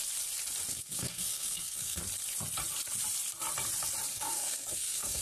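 Turmeric-coated fish steaks sizzling steadily in hot oil, fried through, with a slotted metal spatula scraping and knocking against the frying pan several times as the pieces are lifted out.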